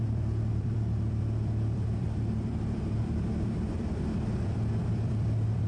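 Cabin noise of a Saab 2000 climbing after take-off: its Rolls-Royce AE 2100 turboprops and propellers give a loud, steady low drone with a constant deep hum, over the rush of air.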